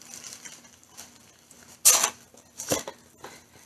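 Clear plastic wrapping rustling and crinkling in a few short bursts, about halfway through and again a second later, with a brief vocal sound near the end.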